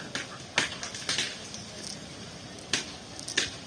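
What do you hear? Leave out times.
Sharp, irregular clicks as a cast net is gathered and arranged by hand, its lead sinkers knocking together.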